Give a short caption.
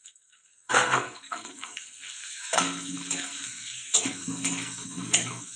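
A spatula scraping and knocking against a metal kadai as fried potato chunks are stirred in hot, sizzling oil.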